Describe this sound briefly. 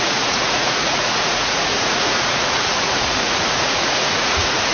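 Steady rain falling, an even hiss.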